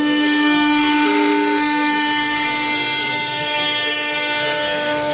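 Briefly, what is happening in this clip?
CNC router spindle running with a steady high whine while its bit carves a block of wood, the hiss of the cut swelling and fading as the tool moves.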